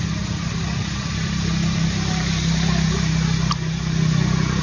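A steady low hum, engine-like, runs throughout, with a thin high tone above it and a single sharp click a little after three and a half seconds.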